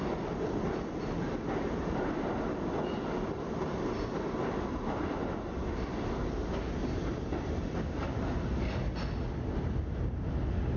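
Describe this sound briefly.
R68 subway train pulling out of an underground station, its steel wheels running along the rails with a loud, steady rumbling noise.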